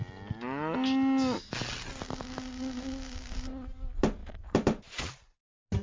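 Cow mooing in drawn-out calls that bend in pitch, followed by a steady hiss, a few sharp clicks, and a sudden cutoff.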